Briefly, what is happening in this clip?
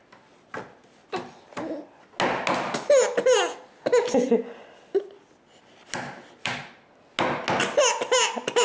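A nine-month-old baby's belly laughter, coming in bursts, each set off by sharp hand slaps on a tabletop.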